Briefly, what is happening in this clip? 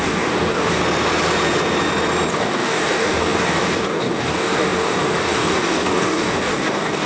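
Engine of a Thai long-tail canal boat running steadily under way, a loud drone with a high whine.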